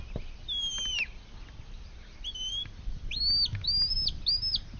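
Shepherd's whistle commands to a working sheepdog: a falling whistle at the start and another about a second in, a short one midway, then a run of quick, repeated rising whistles near the end.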